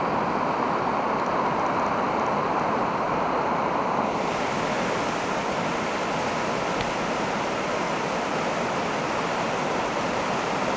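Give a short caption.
River water rushing steadily over shallow rocky shoals.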